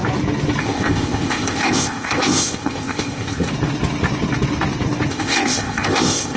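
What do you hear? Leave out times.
Vintage Japanese BEST kerosene stationary engine (Sekiya Noki) running slowly.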